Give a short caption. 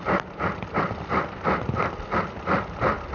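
JNR Class C57 steam locomotive C57 1 working.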